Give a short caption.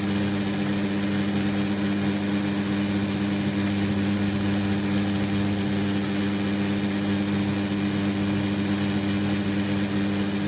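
Metal lathe running at a steady speed, its chuck turning while a boring bar opens up the bore of a pressure-switch fitting to the root diameter of a 1/4 BSP thread. A steady hum that does not change.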